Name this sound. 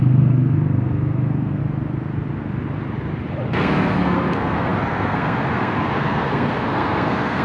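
traffic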